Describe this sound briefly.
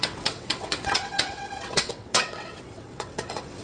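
Steel ladle scraping and clanking rapidly against a wok as egg and rice are stir-fried over a high gas flame, with steady sizzling underneath.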